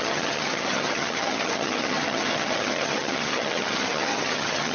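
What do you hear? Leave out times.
Steady rainfall: an even, unbroken hiss of rain falling on surfaces.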